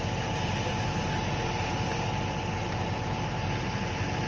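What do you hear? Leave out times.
Stationary Stoneblower track-maintenance machine's diesel engine running steadily.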